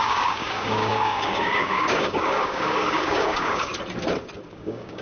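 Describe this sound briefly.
Mazda MX-5 race car heard from inside its cabin, the engine running steadily at high revs.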